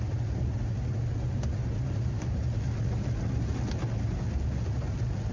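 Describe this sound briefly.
Car driving along a road: a steady low rumble of engine and road noise.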